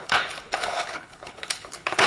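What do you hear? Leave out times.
Clear plastic blister tray and small plastic bags being handled. Irregular crinkling and crackling comes with many sharp clicks and snaps as figure parts are worked out of the tray.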